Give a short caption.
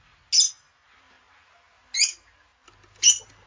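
Small parrots calling: sharp, high chirps and short squawks, singly and in quick runs.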